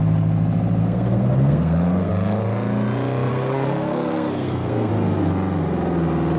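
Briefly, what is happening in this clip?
Detroit Diesel V71 two-stroke diesel, run without its turbo through tall open stacks, pulling a loaded car-hauler trailer away.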